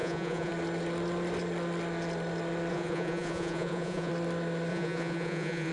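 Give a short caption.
Electric motor and pusher propeller of an EasyStar RC plane droning steadily, heard from on board the plane.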